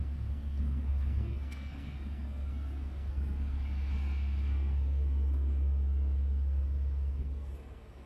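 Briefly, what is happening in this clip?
Low rumble of wind buffeting the microphone, dipping away briefly a few times.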